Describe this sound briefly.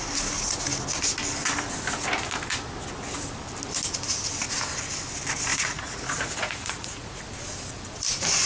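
Comic book pages being turned and smoothed flat by hand: irregular paper rustles and swishes with crisp snaps as each page flips over.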